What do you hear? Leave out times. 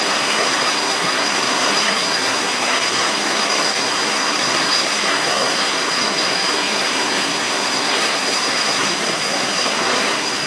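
Stream water rushing over rocks, a steady, even sound with no change in level. A thin, high, steady tone sits above it, with a fainter high tone that comes and goes.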